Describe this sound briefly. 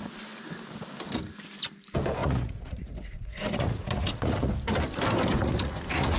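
Handling noise in a pickup truck bed: irregular knocks and scrapes of things being moved.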